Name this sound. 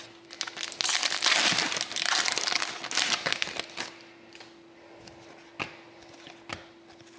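card pack wrapper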